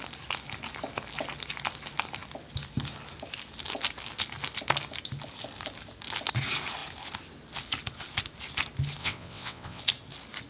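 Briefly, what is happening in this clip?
Silicone spatula stirring and scraping choux pastry dough in a stainless steel saucepan: flour being beaten into melted butter and water until the dough comes together.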